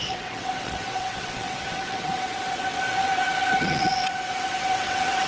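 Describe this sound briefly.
Outdoor warning siren holding one steady tone, heard over steady rushing noise.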